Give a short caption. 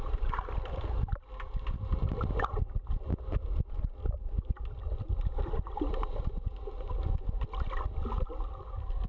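Underwater sound picked up by the camera in the sea: a steady low rumble of moving water with scattered clicks throughout.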